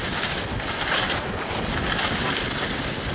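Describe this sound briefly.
Dog sled running over snow behind a husky team: a steady rush of runners and wind on the microphone.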